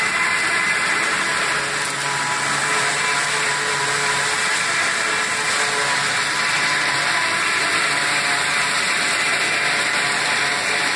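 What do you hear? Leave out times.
John Deere 2755 tractor's diesel engine running steadily under load, together with the PTO-driven forage harvester it pulls chopping dry stalks: a dense, continuous mechanical noise with a steady engine hum.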